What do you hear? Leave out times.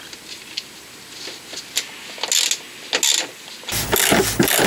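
Scattered clicks, knocks and light rattles of a plastic wheel arch liner being pushed back into the wheel well and its fasteners pressed home.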